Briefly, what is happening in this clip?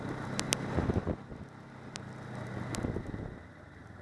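Snowmobile engine running steadily at cruising speed, with wind noise on the microphone.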